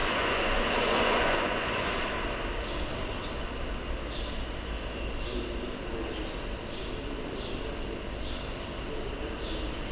corridors, mladinska - intercom, swifts, street voices
Slovenija, 11 June 2014, ~09:00